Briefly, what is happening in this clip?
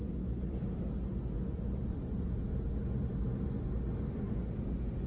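Automatic car wash machinery heard from inside the car.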